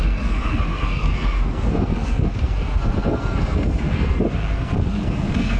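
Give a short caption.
Wind buffeting the microphone: a loud, steady low rumble that covers everything, with fainter, uneven harbour sounds above it.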